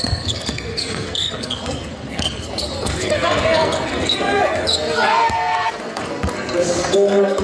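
Basketball shoes squeaking again and again on a hardwood gym floor during play, with short sharp squeals throughout, over the voices of players and spectators in the hall.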